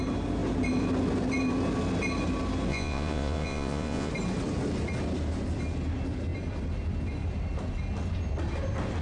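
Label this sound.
freight train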